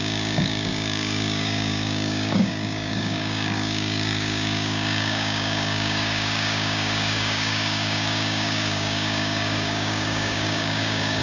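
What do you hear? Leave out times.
Koshin SEV-25F four-stroke engine water pump running steadily at a constant speed.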